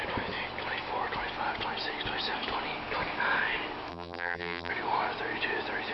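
A man whispering under his breath, counting quietly.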